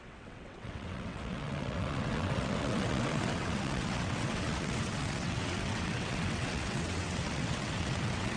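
N700-series Shinkansen passing through the station at speed without stopping: a loud rushing noise of air and wheels that comes on suddenly about half a second in, holds steady for about eight seconds and falls away near the end. Steady rain runs underneath.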